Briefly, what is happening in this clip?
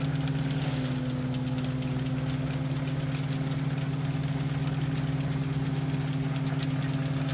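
A 1928 threshing machine running steadily, belt-driven by a tractor. It makes a constant, even-pitched hum that dips slightly in pitch a few times as it takes up load.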